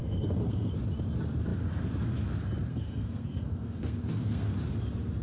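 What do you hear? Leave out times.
Loaded intermodal container well cars of a freight train rolling past at close range: a steady, loud rumble of steel wheels on the rails.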